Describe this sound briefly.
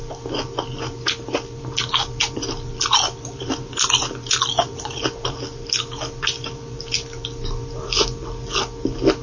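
Close-miked chewing of crisp raw vegetables and fruit: a steady run of sharp, wet crunches throughout.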